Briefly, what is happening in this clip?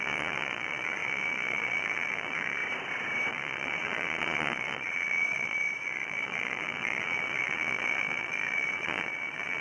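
Shortwave receiver audio of the HSW64 Bangkok radiofax (weather fax) signal on 7395 kHz: a steady high tone over heavy hiss and static, with a few faint crackles.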